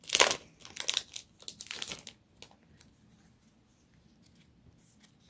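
Crinkling and tearing of the wrapping being pulled off a small notepad, in several quick rustling bursts over the first two seconds, followed by a couple of faint ticks.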